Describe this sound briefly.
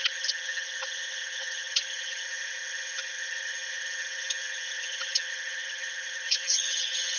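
Sped-up handling sounds of vinyl graphics being fitted to a plastic RC truck body.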